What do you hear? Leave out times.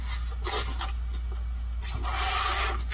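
Paper being handled on a desk: a few short rustles and slides of paper and a booklet, with pen scratching on paper between them.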